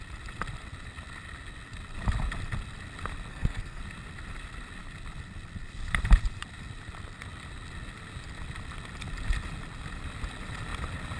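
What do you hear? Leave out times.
Wind buffeting the microphone over the rumble and rattle of a rigid 29er mountain bike rolling fast down a gravel road. Several sharp knocks come as the bike hits bumps.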